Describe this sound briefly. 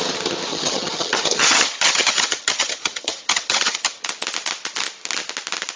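Consumer ground fountain firework hissing steadily as it sprays sparks.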